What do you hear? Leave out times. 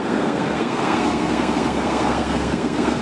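High-speed passenger ferry passing: rushing water from its bow wash and hull.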